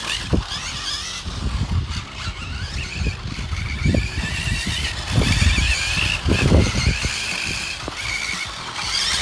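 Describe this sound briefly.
Kyosho Turbo Optima RC buggy running fast on asphalt: its brushless electric motor whines up and down in pitch with the throttle, along with tyre squeal from worn tyres sliding, and occasional low thumps.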